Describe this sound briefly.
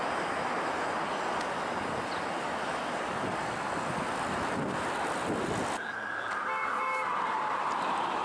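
TTC Flexity Outlook streetcar running past amid city traffic noise.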